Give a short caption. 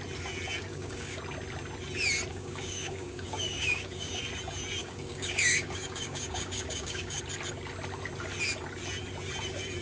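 Electric nail drill (e-file) running steadily with a white cone-shaped bit, sanding down a thickened, fungal ram's horn big toenail. Several short high squeaks come through as the bit works the nail.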